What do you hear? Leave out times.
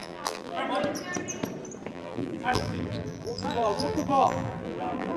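A basketball bouncing on a hardwood gym floor as players dribble, with people's voices calling out through the play, echoing in the gymnasium.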